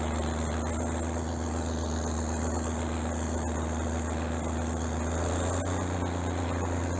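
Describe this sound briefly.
Zetor ZTS 16245 tractor's diesel engine running steadily under load while driving a Huki 265 tractor-mounted snow blower throwing snow, heard from inside the cab.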